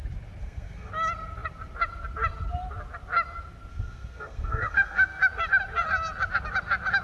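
Geese honking: short repeated calls that start about half a second in and grow busier and more overlapping from about four and a half seconds in, over a low rumble.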